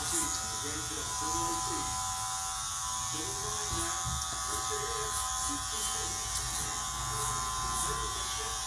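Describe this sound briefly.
Electric hair clippers running with a steady, even buzz during a haircut. There are scattered light ticks as the clippers and comb work through the hair.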